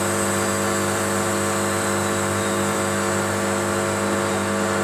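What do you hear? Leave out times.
Washing machine drum spinning down: a motor whir with a steady hum and a high whine that slowly falls in pitch, getting gradually quieter.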